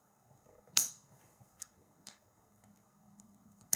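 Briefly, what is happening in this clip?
K'nex plastic rods and connectors clicking and snapping together as they are fitted by hand: many small clicks.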